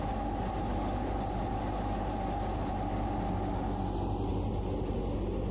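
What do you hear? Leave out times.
Tractor-powered threshing machine running steadily while it threshes canola, a constant whine over a low engine drone.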